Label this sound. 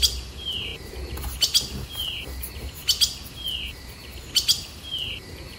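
chirp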